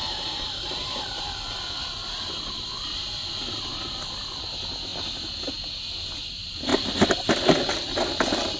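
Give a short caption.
A steady high insect drone, like cicadas, runs throughout.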